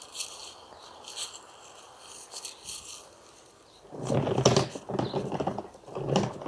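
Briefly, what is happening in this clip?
Handling noise: faint rustling.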